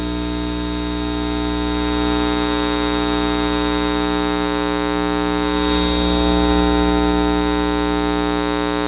The Funny Farm, Meaford, ON, Canada - Electromagnetic improvisation
Exploring electromagnetic fields at the Funny Farm, with a LOM Elektrosluch.
July 2016